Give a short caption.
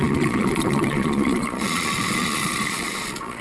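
Scuba diver breathing through a regulator, heard underwater.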